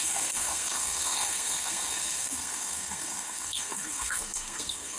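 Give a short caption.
Sliced mushrooms and onion sizzling in an enamel saucepan, a steady hiss with small pops and crackles.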